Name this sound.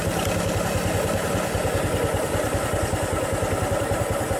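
vehicle engine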